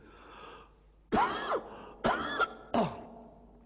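A man coughing three times, each cough roughly a second apart, after a breath in.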